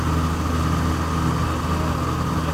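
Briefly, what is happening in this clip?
Cabin drone of the Aero Commander L-26B's twin piston engines and propellers in cruise flight, heard inside the cockpit: a steady, even drone with a low hum and a slow, regular pulsing in it.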